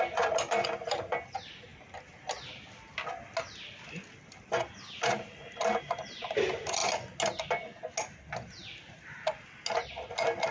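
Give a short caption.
Irregular metal clicks and clinks of a spanner on the arbor bolt and flange while the cutting disc is fitted and tightened on a Gaocheng cut-off machine.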